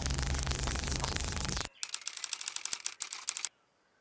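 A loud hissing noise over a low hum cuts off abruptly about one and a half seconds in, followed by a rapid run of sharp mechanical clicks, about a dozen a second, lasting under two seconds.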